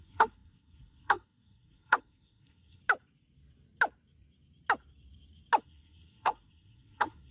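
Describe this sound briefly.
Watercock (Gallicrex cinerea) giving its repeated 'keb' call.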